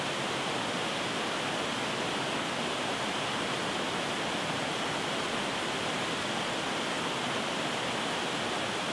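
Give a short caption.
Waterfall pouring over a rock ledge into a pool: a steady, unbroken rush of falling water.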